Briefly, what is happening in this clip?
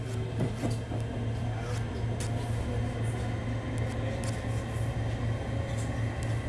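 Cabin noise inside a Southeastern commuter train.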